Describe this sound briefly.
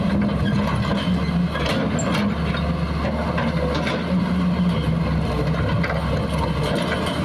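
Diesel engines of a Hitachi hydraulic excavator digging soil and a light dump truck moving into place beside it, running loud and steady, with a few sharp knocks scattered through.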